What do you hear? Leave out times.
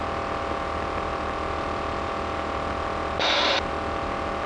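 Steady drone of a light aircraft in cruise, heard through the cockpit headset intercom as an even hum with a few steady tones.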